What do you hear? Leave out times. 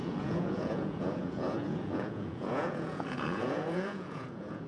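A pack of banger racing cars' engines running and revving together on a rolling lap. Many engine notes rise and fall over one another.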